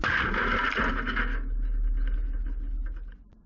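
A 9mm gunshot from some distance, with a sharp crack about a quarter second in and a report that rolls on and fades over a second and a half.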